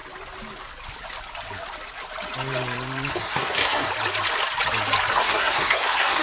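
Shallow water rushing and trickling as it flows through a bamboo-and-net barrier in a rice-field channel, getting louder about two seconds in.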